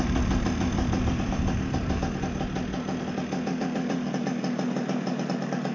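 Yamaha Jog scooter engine idling steadily, holding its idle during a check of a possibly dirty carburetor. It cuts off suddenly near the end.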